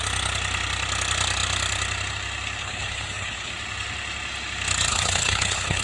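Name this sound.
tractor engine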